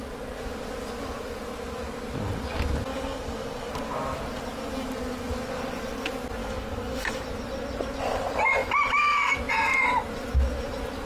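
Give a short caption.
Honeybees buzzing steadily around an opened hive with their combs being cut out.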